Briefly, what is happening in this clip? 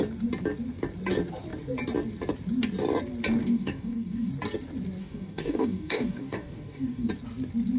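Metal ladle stirring onions and green chillies frying in oil in an aluminium pot, scraping and clinking against the pot at irregular intervals over a steady sizzle.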